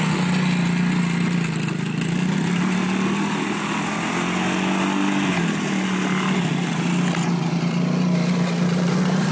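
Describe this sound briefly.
Small engine of a youth quad (ATV) running while the quad circles through mud, its pitch rising and falling with the throttle.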